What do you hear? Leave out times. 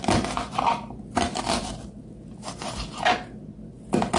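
Kitchen knife slicing through a white onion and knocking on the cutting board: short crunchy cuts in small groups, with pauses between.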